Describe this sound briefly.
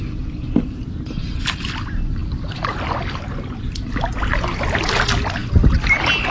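Double-bladed kayak paddle strokes: the blades dipping and pulling through calm water, with water splashing and trickling off them, over a steady low rumble.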